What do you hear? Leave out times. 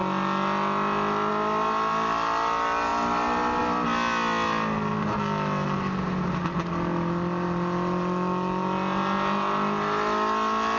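Mustang LX notchback ministock race car's engine heard from inside the cockpit at racing speed on an oval. The revs ease off and the pitch sinks into each turn.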